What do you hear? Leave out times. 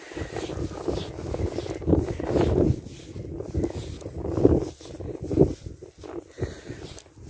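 A grooming comb is drawn through a German Shepherd's thick coat in repeated, irregular strokes. It rasps and rustles close to the microphone, with quieter pauses between bouts.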